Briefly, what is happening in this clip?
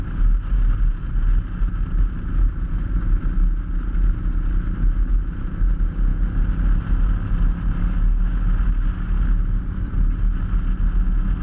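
Cruiser motorcycle's engine running steadily at road speed, heard from the saddle under a heavy low rumble of wind on the microphone.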